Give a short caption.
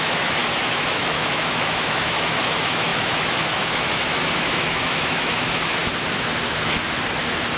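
Steady cabin noise of a light aircraft in flight.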